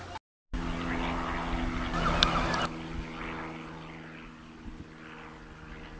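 Steady low drone of a distant engine, holding one pitch throughout, with a rushing noise over it that dies away about three seconds in. The sound cuts out briefly about half a second in.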